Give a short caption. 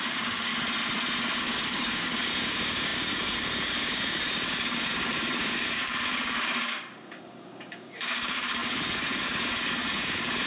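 Pneumatic rivet gun hammering rapidly, setting a hot rivet through a spoke and the hub of a steel tractor wheel.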